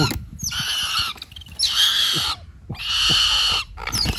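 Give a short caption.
A bird's harsh, hissing screeches.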